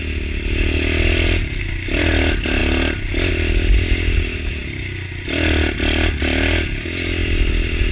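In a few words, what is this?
motorcycle engine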